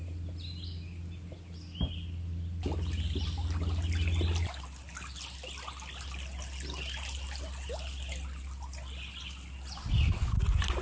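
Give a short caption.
Kayak paddle splashing in river water, with water dripping and trickling.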